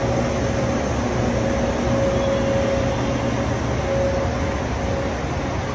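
Steady hum of a JNR-type 455-series electric train's onboard equipment, with a mid-pitched whine that swells and fades and a lower tone beneath it.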